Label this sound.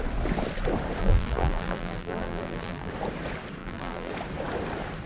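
lapping water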